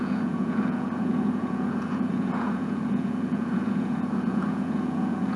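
Steady low hum of room background noise, with a few faint clicks of small plastic Lego pieces being handled and pressed together.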